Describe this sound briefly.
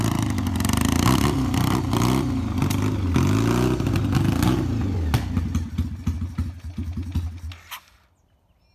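Custom Triumph motorcycle engine running loudly, revved up and down again and again, with sharp crackles from the exhaust throughout.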